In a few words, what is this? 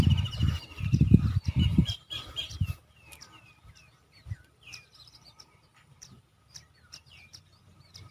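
golf driver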